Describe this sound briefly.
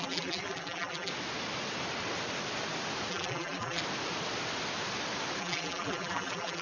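Loud, steady rush of a large waterfall's falling water.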